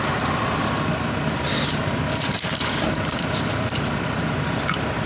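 Paper burrito wrapper crinkling in the hands in a few short crackles, mostly in the middle, over steady background noise.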